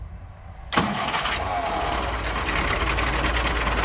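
Allis-Chalmers 615 tractor's diesel engine starting about a second in, then idling steadily.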